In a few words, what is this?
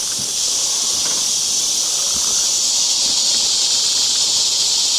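insects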